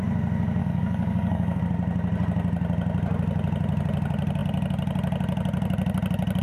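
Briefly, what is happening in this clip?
Honda Black Widow 750c's V-twin idling steadily through an aftermarket Cobra exhaust with chrome slash-cut dual pipes.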